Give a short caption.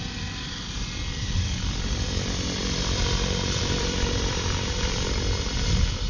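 Radio-controlled model helicopter in flight, its motor and rotor blades making a steady buzzing tone with several overtones whose pitch slides up and down as it manoeuvres and passes.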